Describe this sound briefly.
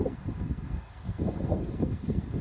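Wind buffeting the microphone in irregular gusts.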